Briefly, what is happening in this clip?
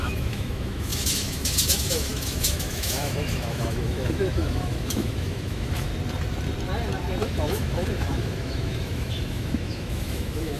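Steady low rumble of street traffic.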